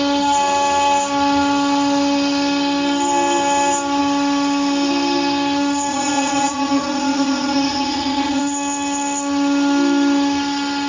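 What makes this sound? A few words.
CNC router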